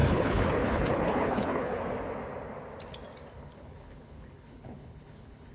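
Loud bang of a 210,000-volt Marx-bank pulse discharging as a plasma channel (artificial lightning) into a CRT television, followed by a rumbling echo that dies away over about three seconds. A few sharp crackles follow about one and two and a half seconds in.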